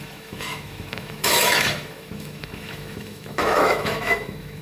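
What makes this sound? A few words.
spatula stirring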